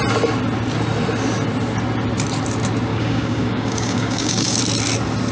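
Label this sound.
metal on stone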